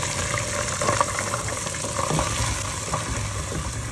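Garlic-ginger paste sizzling hard in hot oil with fried onions in a pot, just after it goes in, easing a little towards the end. A few light knocks of a wooden spoon against the pot as it is stirred.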